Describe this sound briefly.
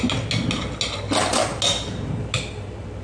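Metal spoon stirring and tossing a wet minced-pork salad in a glass mixing bowl: irregular sharp clinks of spoon on glass, some with a brief ring.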